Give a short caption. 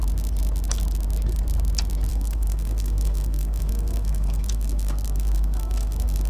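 Hand-eating sounds: fingers squishing and mixing rice and curry on a plate, and chewing, heard as scattered small wet clicks and ticks over a steady low hum.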